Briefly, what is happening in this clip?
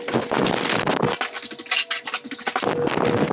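Hands moving a large cardboard box on a wooden table: soft scrapes, rubs and light taps.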